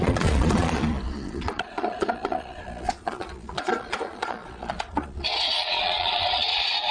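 Plastic toy cars knocking and clattering in a cardboard box as one is lifted out, a few sharp clicks at a time. About five and a half seconds in, a steady loud whirring sets in and holds.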